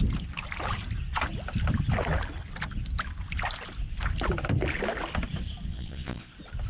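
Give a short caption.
Kayak paddle strokes dipping into and dripping off calm water beside the hull, a dense run of splashes and drips, with swells of low rumble from wind on the microphone.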